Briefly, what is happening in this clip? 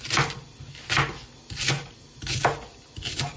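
Tap water running into a glass bowl in a stainless-steel sink while hands swish and squeeze soaked siraegi (dried radish greens), splashing.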